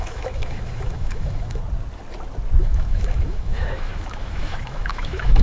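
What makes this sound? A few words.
wind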